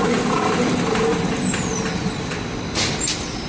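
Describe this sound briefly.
Label finishing machine running, its rollers and units carrying the label web through.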